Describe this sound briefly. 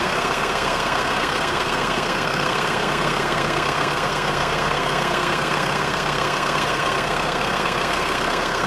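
Diesel truck engine idling steadily.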